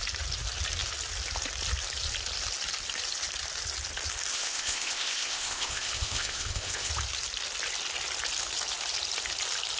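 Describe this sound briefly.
Battered shrimp deep-frying in hot oil in a cast-iron cauldron, a steady dense sizzle and crackle of bubbling oil. A few brief low rumbles come and go under it.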